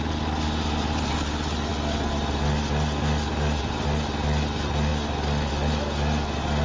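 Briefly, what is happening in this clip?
Peugeot 103 moped's 50 cc single-cylinder two-stroke engine running under way at a fairly steady speed, with no large rise or fall in pitch.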